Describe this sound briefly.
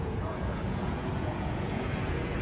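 Steady low rumble of motor vehicles and street traffic, with faint voices in the background.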